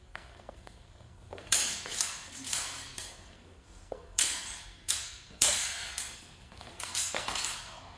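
Training swords clashing repeatedly in sparring: sharp metallic strikes with short ringing, coming in quick flurries of blows that begin about one and a half seconds in.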